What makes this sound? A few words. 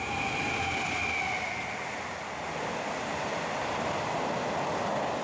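freight train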